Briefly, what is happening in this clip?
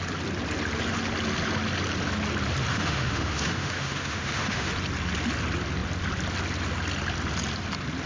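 Seawater trickling and lapping among shore rocks, a steady wash of water noise with a few faint clicks, over a low steady hum.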